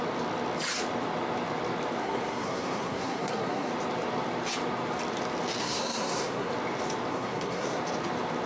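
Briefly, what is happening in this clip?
White athletic tape being pulled off the roll, torn and smoothed onto a wrist: a scattered series of short rasping rips and rubs, a couple of them longer, over steady room noise.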